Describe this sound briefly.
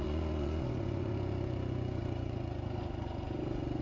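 Dirt bike engine running while riding a trail.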